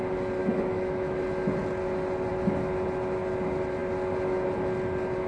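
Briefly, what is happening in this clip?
Running sound inside a JR 115 series EMU motor car (KuMoHa 115-302): steady traction-motor and gear whine over wheel-on-rail noise.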